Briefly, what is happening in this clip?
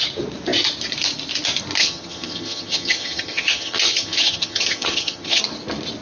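Peeling the liner off red high-tack tape on a card frame's tabs and handling the card: scattered crackling, scratching and sharp clicks.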